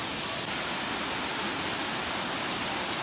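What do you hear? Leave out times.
Whitewater rushing steadily down a rocky cascade, a constant unbroken hiss of falling water.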